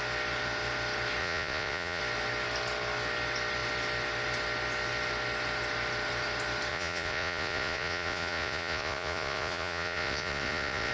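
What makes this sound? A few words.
room tone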